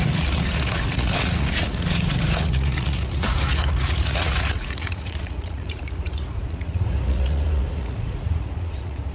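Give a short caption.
Salmon belly strips being washed by hand in a plastic basin of water: irregular sloshing and splashing, with the crinkle of a disposable plastic glove.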